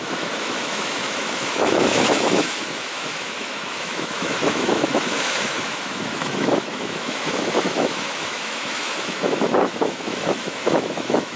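Sea waves breaking against rocks and washing over a shallow sandy cove: a continuous rush of surf, with a louder surge about one and a half seconds in and choppier splashing near the end.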